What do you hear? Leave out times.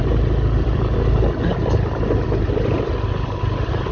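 Wind buffeting the microphone.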